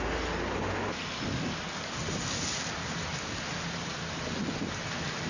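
Wind rumbling on the microphone at the seafront, which stops abruptly about a second in. It gives way to a steady even hiss of outdoor water-side ambience, with a brief high rush about two and a half seconds in.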